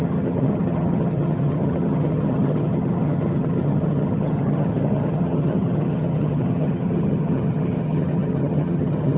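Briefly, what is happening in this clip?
Cabin noise of a Pilatus PC-12 in flight: its single Pratt & Whitney PT6A turboprop engine and propeller make a steady, loud, low noise that does not change.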